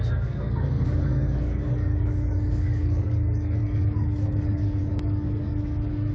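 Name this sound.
ride machinery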